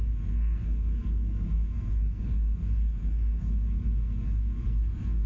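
Passenger ferry's engine running, a loud steady low rumble heard from on board the boat.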